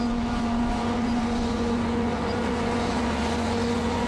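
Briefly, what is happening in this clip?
Heavy farm machinery engines running under load.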